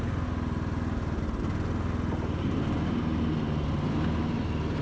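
Troy-Bilt Bronco riding tractor's engine running steadily after being brought back to life.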